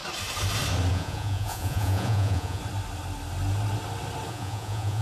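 A stock LS1 V8 with a newly installed MSD Atomic EFI LS throttle-body injection system starting for the first time on its baseline calibration. It comes in suddenly, rises to a loud peak about two seconds in, then settles into a steady idle.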